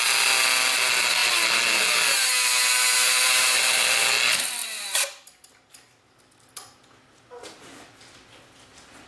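Small brushed DC motor from a cordless drill, overdriven on pulsed DC, running with a loud high whine whose pitch drifts slowly downward. The whine cuts off abruptly about four and a half seconds in with a sharp click, and a few faint clicks follow.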